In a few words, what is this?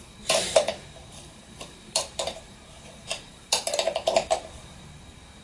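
plastic parts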